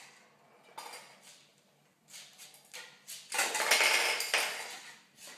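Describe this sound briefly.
Hollow plastic cups clattering and tumbling as a cockatoo knocks down a stacked cup pyramid.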